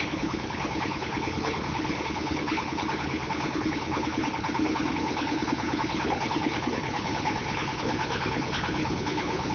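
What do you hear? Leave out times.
Engine of a conveyor-type corn sheller running steadily on a test run, with a fast, even throb.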